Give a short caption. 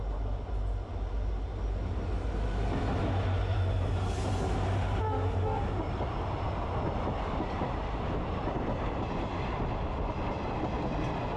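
The Sealdah-bound Kanchanjunga Express passing close by on the next track.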